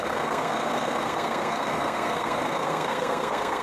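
Bus engines idling, with a steady hiss of falling rain. The sound falls away near the end.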